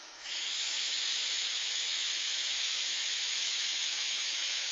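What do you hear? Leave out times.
Steady hiss of a long direct-to-lung draw on a Grand Vapor Trident dual-coil dripper, air rushing through its large airholes over the fired coils.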